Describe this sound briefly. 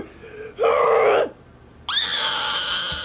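A person's voice screaming.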